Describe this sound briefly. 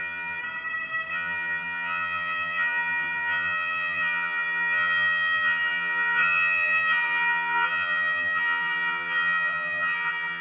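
German police car's two-tone siren (Martinshorn), alternating steadily between a high and a low pitch.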